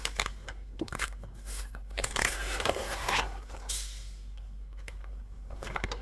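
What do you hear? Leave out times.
Backing foil being peeled off a flexo printing plate and crumpled by hand.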